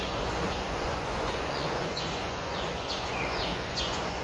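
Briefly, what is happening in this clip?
Small birds chirping on and off, short high calls scattered irregularly over a steady background noise.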